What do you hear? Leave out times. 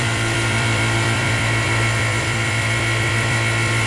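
A single-phase 3-ton Climate Master water source heat pump running in heating mode, heard up close with its panel open: a steady mechanical hum from its compressor and blower.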